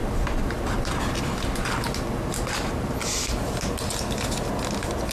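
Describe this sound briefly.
Handling sounds from opening a trading card booster pack: the foil wrapper crinkling and tearing, and the cards being handled, heard as a string of short clicks and rustles.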